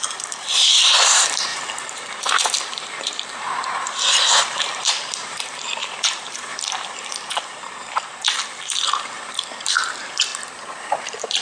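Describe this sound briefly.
Slurping and chewing of Samyang fire noodles, with many short wet smacks and clicks of chewing throughout.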